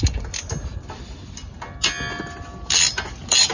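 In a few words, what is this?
ratchet wrench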